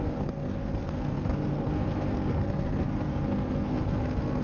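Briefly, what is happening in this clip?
Mercury 150 Pro XS four-stroke outboard, a four-cylinder, running steadily at cruising speed under a loud rush of wind and water noise.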